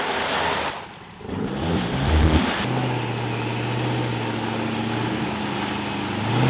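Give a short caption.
Land Rover Discovery 1's Rover V8 engine revving up and down as it drives through deep mud and water, with the tyres churning and splashing.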